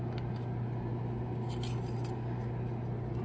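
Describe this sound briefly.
Steady low background hum.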